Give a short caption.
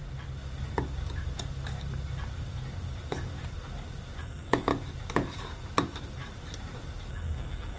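Scattered light clicks and taps of tweezers as small brass photo-etched parts are fished out of a plastic cup of rinse water and set down on a paper towel.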